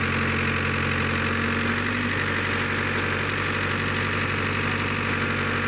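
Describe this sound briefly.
Tractor-loader backhoe's diesel engine running steadily at an even speed.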